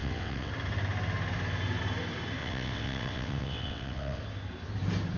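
LG top-load washing machine running empty with a newly replaced gearbox: a steady motor-and-gearbox hum as the pulsator turns, changing in tone about four and a half seconds in.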